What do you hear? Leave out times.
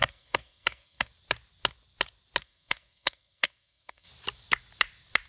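Batoning.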